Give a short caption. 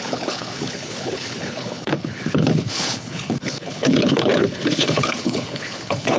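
Kayak paddle splashing in the water and knocking against the fishing kayak as it is handled and stowed.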